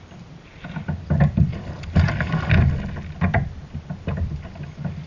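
Irregular splashing and knocking around a plastic fishing kayak as a hooked fish is fought alongside and the landing net goes into the water, starting about a second in.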